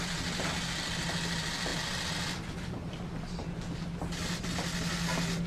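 A steady low hum under two stretches of dense clicking and rustling noise, the first ending about halfway through and the second starting near the end.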